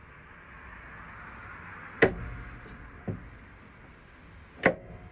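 Toyohashi Railway tram running along the line with a steady rolling rumble. Three sharp clunks from the wheels knocking over rail joints come about two seconds in, a softer one a second later, and another near the end.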